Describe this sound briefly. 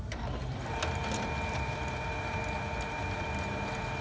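HP Color LaserJet Pro MFP M177fw laser printer starting a copy job.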